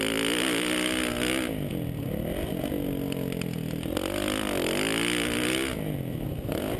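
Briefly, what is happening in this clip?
Motocross bike engine heard from a helmet camera at racing speed, its pitch climbing and dropping again and again as it accelerates and shifts around a dirt track. Several bursts of rushing noise from wind on the camera come and go over the engine.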